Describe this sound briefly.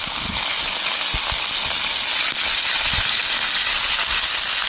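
Pheasant breasts with onions and peppers sizzling in a cast-iron skillet over a wood fire.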